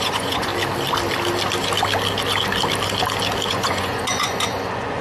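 Pomegranate juice sloshing and gurgling as a spoon stirs it in a pot, with many small liquid pops and two sharp clicks about four seconds in.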